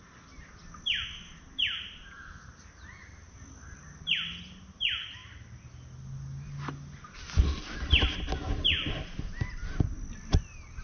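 A bird calling in pairs of quick, downward-sliding whistles, three pairs spaced a few seconds apart. In the second half, irregular knocks and rustling join in.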